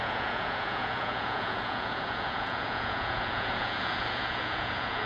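Boeing 747-400 Freighter's four turbofan engines running at taxi power: a steady, even rush of jet noise.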